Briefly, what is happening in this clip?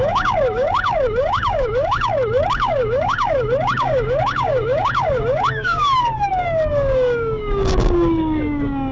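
Emergency vehicle siren on a fast yelp.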